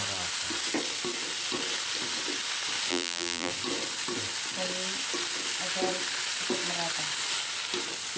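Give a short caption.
Papaya leaves sizzling in oil in a metal wok while a wooden spatula scrapes and turns them in repeated strokes.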